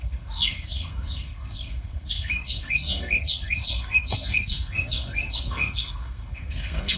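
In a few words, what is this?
bird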